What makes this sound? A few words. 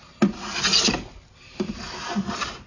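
hand plane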